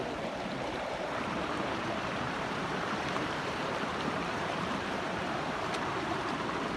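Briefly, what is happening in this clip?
Shallow rocky stream rushing in small cascades over boulders: a steady, even rush of water.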